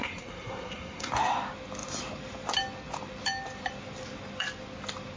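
Metal spoon clinking against a ceramic bowl of chili oil sauce, about five separate clinks, a couple of them ringing briefly. About a second in there is a short slurp of sauce.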